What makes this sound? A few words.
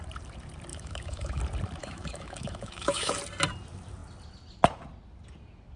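pouring liquid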